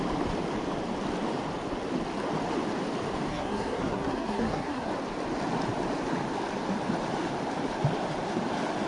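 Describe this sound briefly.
Shallow, rocky mountain river rushing steadily over stones and small rapids.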